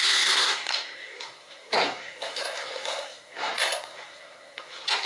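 Cordless drill running briefly on a screw in the hatch mould's flange, stopping under a second in. It is followed by several small metallic clinks and rattles as screws and hardware are handled.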